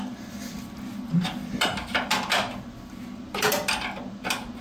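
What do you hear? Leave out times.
Irregular clattering and knocks of metal objects being handled, over a steady low hum.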